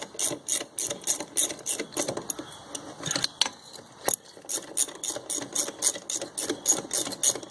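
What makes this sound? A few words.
ratchet wrench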